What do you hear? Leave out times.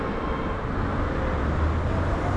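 Road traffic heard from a roadside cycle lane: a steady wash of passing cars.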